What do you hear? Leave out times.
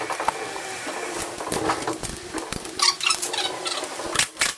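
Wheel bolts clicking and rattling as they are put in and run in on a car's alloy wheel.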